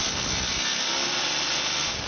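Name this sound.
table saw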